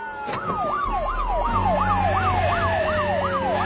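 Police car sirens: one yelping, sweeping up and down about three times a second, while another slides down in one long falling wail.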